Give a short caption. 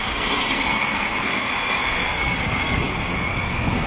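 Inline skate wheels rolling fast on asphalt with wind rushing over the microphone: a steady loud rush with a high whine held at two pitches.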